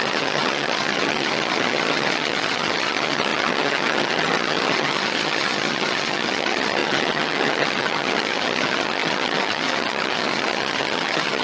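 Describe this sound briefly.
Heavy rain falling steadily: a dense, even hiss made up of countless small drop impacts.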